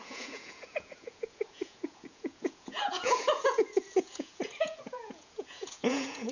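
Baby's rapid run of short excited squeals and grunts, about three or four a second, with a few longer breathy squeals.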